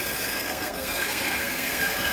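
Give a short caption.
Kyungdong metal-cutting band saw running, its blade cutting through two high-pressure steel pipes under flowing coolant: a steady grinding hiss with a thin high whine, growing louder throughout.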